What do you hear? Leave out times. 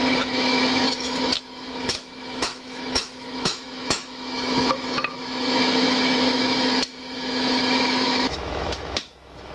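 Blacksmith's hand hammer striking a red-hot 52100 bearing-steel parang blade on a steel anvil.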